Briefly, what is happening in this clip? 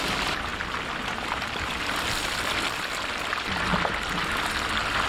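Chicken deep-frying in hot oil.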